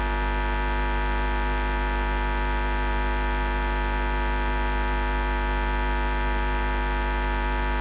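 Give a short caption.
Steady low electrical hum with a faint hiss, unchanging, with no other sound: mains hum in the audio feed.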